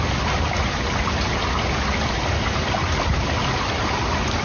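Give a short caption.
Steady rain falling during a light thunderstorm.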